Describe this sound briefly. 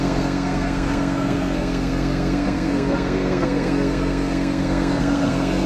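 An engine aboard a fishing boat running steadily at one constant speed.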